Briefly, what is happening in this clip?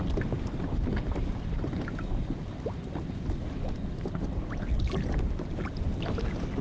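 Choppy water slapping and lapping against the side of an inflatable boat, with irregular knocks and splashes and wind buffeting the microphone.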